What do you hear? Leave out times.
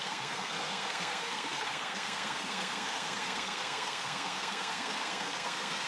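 Small forest stream running steadily over rocks beneath a bamboo footbridge, an even rushing and splashing of water.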